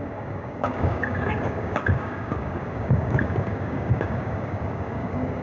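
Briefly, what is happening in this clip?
Badminton doubles play: short sharp racket hits on the shuttlecock scattered through.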